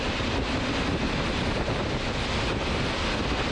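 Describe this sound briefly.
Steady rush of wind over the microphone of a motorcycle ridden at about 60 mph, with the bike's engine droning underneath at an even pitch.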